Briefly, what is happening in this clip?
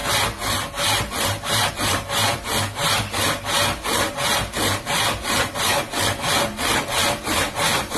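Hand saw cutting through a bamboo pole in rhythmic back-and-forth strokes.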